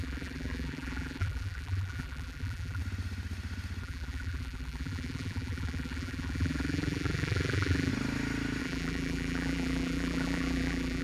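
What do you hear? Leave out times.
Single-cylinder four-stroke ATV engine running under way on a dirt trail.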